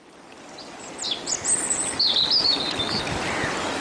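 Small songbirds singing over a steady rushing background, fading in from silence over the first second: quick high downward-swept calls, then a warbled phrase in the middle.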